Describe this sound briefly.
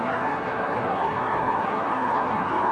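Steady road-traffic noise.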